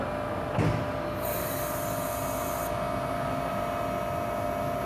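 Hydraulic system of a corn head's sweeper-arm cylinders running with a steady hum while the air is bled from the cylinders. A single sharp clunk comes about a second in, then a high hiss for about a second and a half over a steady whine.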